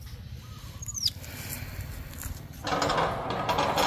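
A brief high squeak that falls in pitch about a second in. Then, from about three seconds, a scratchy rustling and rattling as a baby monkey clambers out of a potted plant and grabs a chain-link fence.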